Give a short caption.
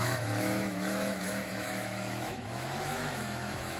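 A monster truck's engine revving up and down again and again as the truck drives and turns through mud, with the pitch climbing and falling with each burst of throttle.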